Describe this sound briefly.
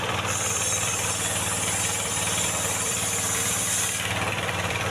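Engine-driven mobile circular sawmill running while sawing a mahogany log into rafters: a steady engine drone under the saw.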